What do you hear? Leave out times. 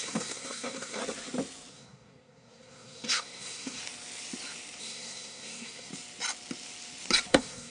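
Spinach and shallots sautéing in olive oil and butter in a stainless steel frying pan, a steady sizzle with stirring.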